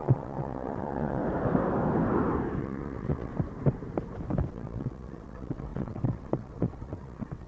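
Wind buffeting a phone's microphone while riding a bicycle along a road, with frequent small knocks and rattles. A louder rushing swell builds and fades about one and a half to two and a half seconds in.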